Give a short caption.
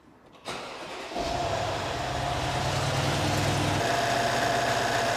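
Mercedes M278 4.7-litre twin-turbo V8 started by push button.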